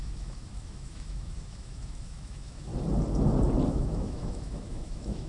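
Thunderstorm: rain and a steady low rumble, with a roll of thunder swelling about two and a half seconds in and dying away over the next two seconds.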